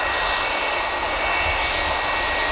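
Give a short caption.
Boeing 757 airliner's jet engines running loud and steady: a broad roar with steady high whining tones above it and a low rumble that swells and fades.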